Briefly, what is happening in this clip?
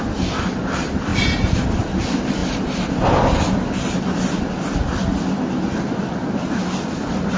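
Felt-tip sketch pen drawing on paper, a run of short scratchy strokes as an outline is traced.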